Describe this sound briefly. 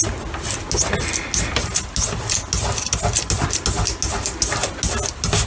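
Fingertips rubbing dried masking fluid (Pebeo drawing gum) off a stamped cardstock panel, peeling it away in rubbery bits: a long run of quick, soft, scratchy rubbing strokes.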